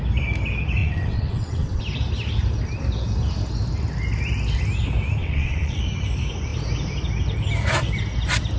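Outdoor ambience: birds chirping over a steady low background rumble, with a few sharp clicks near the end.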